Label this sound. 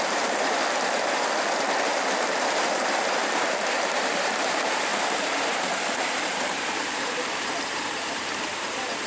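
model train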